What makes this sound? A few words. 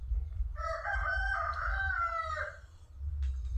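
rooster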